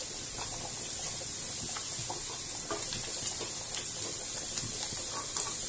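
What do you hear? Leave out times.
Thinly sliced onions frying gently in oil in a small saucepan until wilted: a steady faint sizzle with scattered small pops and crackles.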